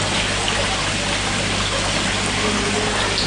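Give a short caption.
Steady running and bubbling water with a constant low pump hum, typical of the aerated tanks that hold live shrimp and fish at a seafood stall.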